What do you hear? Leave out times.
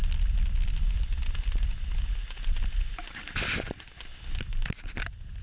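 Wind buffeting the microphone of a camera on a fast-moving mountain bike, with the rumble of its tyres rolling over the path. A few sharp clicks and rattles from bumps cut through.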